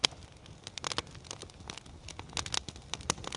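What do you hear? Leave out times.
Small campfire crackling.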